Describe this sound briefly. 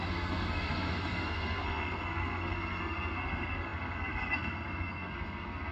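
Trenord ATR 125 diesel railcar running under power as it pulls away down the line, a steady low engine drone with a faint higher whine that slowly fades as the train recedes.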